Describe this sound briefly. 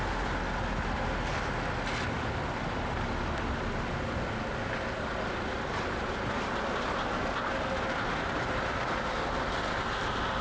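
Car driving along a road, heard from inside the cabin: a steady rumble of engine and tyre noise.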